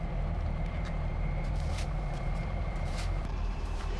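Dump truck's engine running steadily at crawling speed, a constant low drone. A few short hissing or scraping bursts come over it about 2 and 3 seconds in.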